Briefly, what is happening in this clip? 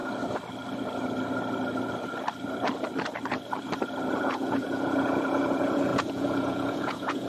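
Honda FTR223's air-cooled single-cylinder four-stroke engine running at a steady cruise, heard from a camera mounted on the moving motorcycle. Wind noise on the microphone is loud, with scattered sharp pops over the steady engine note.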